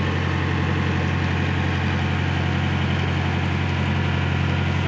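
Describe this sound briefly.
Narrowboat's inboard engine running steadily under way.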